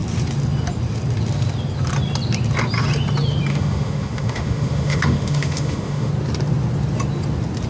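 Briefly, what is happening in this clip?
Light metallic clicks and scrapes of rusty drum brake hardware, brake shoe and return springs, being worked loose from the backing plate of a truck's rear drum brake.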